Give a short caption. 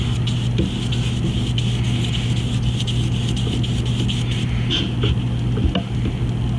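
Paintbrush bristles scrubbing yellow paint onto paper in repeated strokes, a soft scratchy brushing that comes and goes, over a steady low hum.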